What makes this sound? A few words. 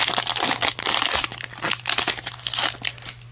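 card pack wrapper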